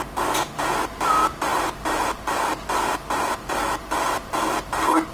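Rhythmic hissing noise pulsing evenly about three times a second. A short voice-like sound comes near the end.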